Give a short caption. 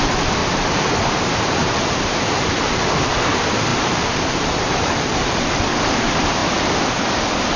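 Flood-swollen river of muddy brown water rushing past in a steady, unbroken rush of noise: the river in spate after heavy rain.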